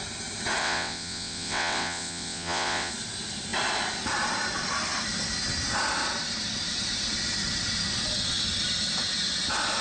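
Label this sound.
air pump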